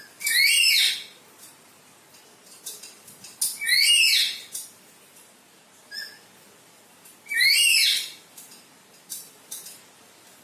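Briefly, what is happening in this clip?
Black-capped lory calling.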